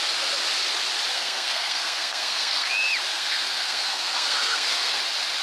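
Small waves washing and breaking along a sandy lake shore: a steady rush of water.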